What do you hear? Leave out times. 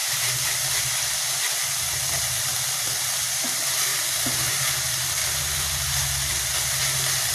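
Spatula stirring and scraping chopped okra, onion and tomato as it sizzles in oil in a stainless steel pan.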